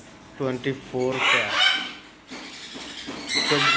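A man's voice in short bursts, with African grey parrots calling from the cages.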